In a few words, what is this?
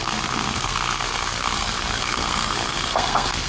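power drill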